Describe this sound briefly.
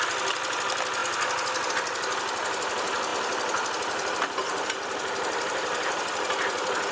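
Small stationary engine of a concrete mixer running steadily, turning the mixer drum through its belt pulley.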